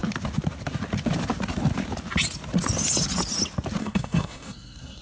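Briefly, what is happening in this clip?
A crowd of monkeys scrambling over a cardboard box of bananas: a dense clatter of rustling and tapping.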